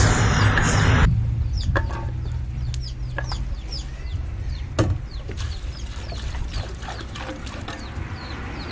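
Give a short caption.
Chickens clucking and cheeping.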